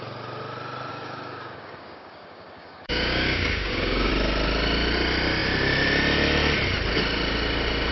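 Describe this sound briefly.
Honda CRF250L's single-cylinder engine.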